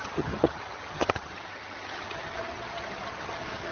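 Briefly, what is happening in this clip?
Steady outdoor ambience, an even hiss of wind and distant water.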